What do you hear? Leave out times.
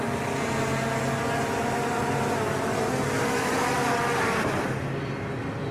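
Union Pacific diesel-hauled freight train running.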